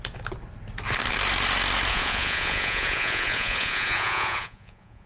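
Cordless impact driver running for about three and a half seconds as it backs out a case bolt from an NP241 transfer case, after a few light clicks at the start.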